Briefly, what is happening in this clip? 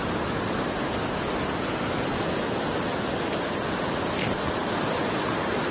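Ocean surf breaking and washing up the sand: a steady, even rushing.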